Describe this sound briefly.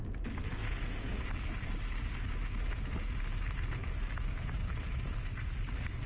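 Wind rumbling on the microphone of a camera carried on a moving mountain bike, over the steady hiss of tyres rolling on a gravel path.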